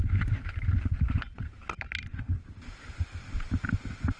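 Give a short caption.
Knocks and thumps of a handheld camera being carried, with a faint rush of rapids.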